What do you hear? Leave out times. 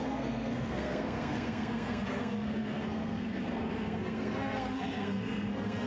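Several dirt-track speedway race cars lapping an oval, their engines running flat out without a break. The engine pitch rises and falls repeatedly as the cars circle the track.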